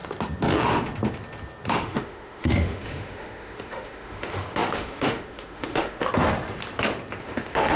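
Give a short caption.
Rotted mobile-home floor decking being broken and pried out by hand: repeated cracking, knocking and thuds of wood at an irregular pace.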